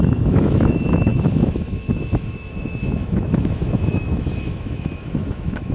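Electric ducted fan of a 90 mm EDF model F-16 in flight, a thin high whine that drifts slowly lower in pitch and fades. Gusty wind noise on the microphone sits underneath.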